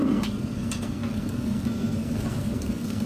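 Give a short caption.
High-output gas wok burner running at full flame.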